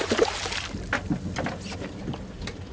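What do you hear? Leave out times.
Sea water sloshing and splashing against a small boat's hull, in uneven surges, as a hooked Atlantic bonito is drawn through the surface alongside.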